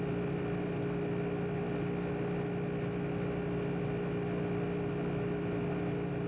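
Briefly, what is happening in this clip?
Vintage Westinghouse 5,000 BTU window air conditioner running steadily: a constant low hum from its reciprocating R22 compressor under the even rush of air from the fan.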